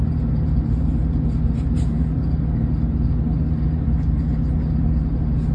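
Steady low hum of room background noise, with a few faint soft ticks and scrapes from a watercolour brush working wet paint on paper.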